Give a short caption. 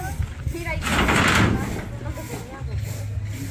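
A loose metal sheet being shifted and dragged over a concrete slab: a short high squeal.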